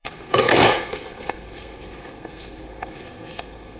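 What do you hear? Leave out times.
Scissors snipping through a paper template: faint, irregular cuts with light paper rustling.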